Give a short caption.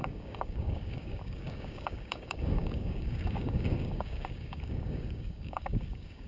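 Wind rumbling on the microphone of a mountain bike riding down a dirt singletrack.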